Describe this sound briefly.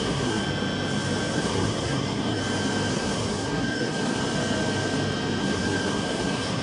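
UV flatbed printer running while it prints on leather: a steady mechanical whir with a couple of steady tones.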